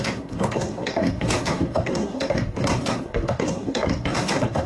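Drummond Mk2 hand shaper cutting a steel block: a quick, irregular run of sharp clicks and ticks as the tool works across the steel.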